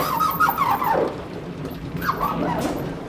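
Counterweighted sliding chalkboard panels pushed along their frame: a rolling rumble with wavering squeals from the runners. The squeals come in two stretches, the second about two seconds in, and the sound fades out near the end.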